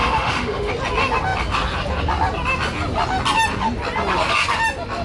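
A flock of flamingos calling, many short honking calls overlapping in a continuous chatter.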